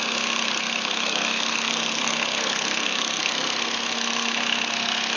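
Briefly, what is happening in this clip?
International Harvester Cub Cadet garden tractor's engine running steadily under load as it pulls a weighted stoneboat sled.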